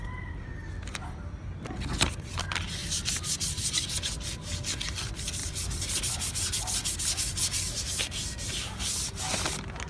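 A folded paper slip rubbed quickly back and forth over a paper sticker, burnishing it flat onto a sign. The scratchy rubbing strokes start about two seconds in, come rapidly several times a second, and stop shortly before the end.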